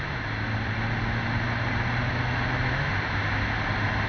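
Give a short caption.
Can-Am Spyder F3S's Rotax 1330 three-cylinder engine accelerating up through the gears.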